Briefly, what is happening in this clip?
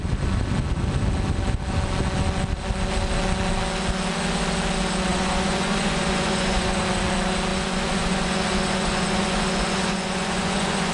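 DJI F550 hexacopter's brushless motors and propellers droning steadily in flight, heard from the camera on board.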